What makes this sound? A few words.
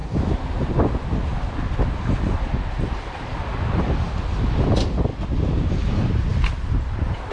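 street ambience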